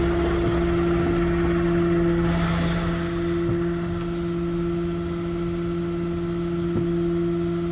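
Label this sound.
garbage truck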